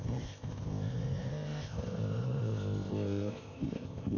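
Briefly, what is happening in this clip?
Enduro dirt bike engine revving up and down repeatedly as the rider works the throttle over rough forest ground, growing louder as the bike comes closer.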